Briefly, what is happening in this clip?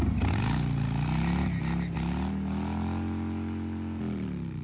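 Harley-Davidson Fat Boy's Milwaukee-Eight 114 V-twin revving hard during a burnout, the rear tyre spinning in place.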